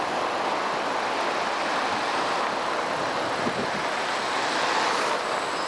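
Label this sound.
traffic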